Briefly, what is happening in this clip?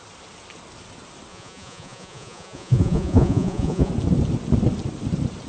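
Steady rain drumming on a tin roof.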